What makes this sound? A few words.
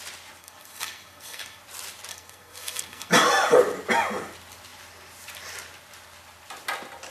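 cough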